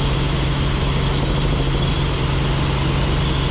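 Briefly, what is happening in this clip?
Helicopter in flight: engine and rotor make a loud, steady drone with a strong low hum.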